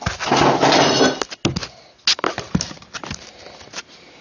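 Handling noise: a loud rustling scrape lasting about a second, then scattered knocks and clicks as the phone is moved around and set up.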